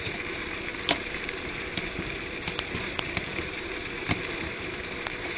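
Steady background hiss and hum with a handful of short faint clicks scattered through it, from jumper wires being handled on the breadboard.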